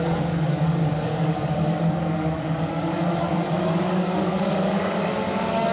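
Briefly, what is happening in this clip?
A pack of four-cylinder Pure Pony dirt-track race cars running laps around the clay oval, several engine notes overlapping and slowly shifting in pitch.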